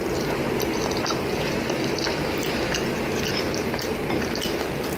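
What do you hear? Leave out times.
A person chewing a mouthful of rice and fish curry, with small irregular mouth clicks over a steady faint hiss.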